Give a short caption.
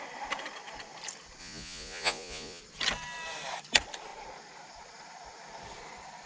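A cast with a Shimano SLX DC baitcasting reel: a sharp click as the spool is freed.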